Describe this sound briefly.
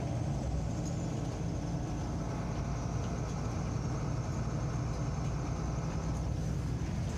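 Cabin sound of a MAZ-203 city bus on the move.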